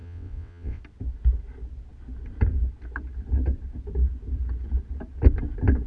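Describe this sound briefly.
Low wind rumble and buffeting on a camera mounted atop a sailing kayak's mast, with scattered knocks and rattles from the mast and rigging.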